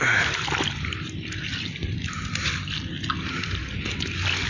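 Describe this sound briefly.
Hands squelching and splashing through wet mud and muddy puddle water, with scattered drips and trickles.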